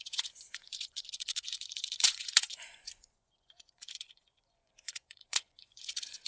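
Wheeler torque screwdriver tightening the terminal screw of a circuit breaker: fast runs of fine ticking with a few sharper clicks, a short pause of about a second and a half past the middle, then more ticking near the end.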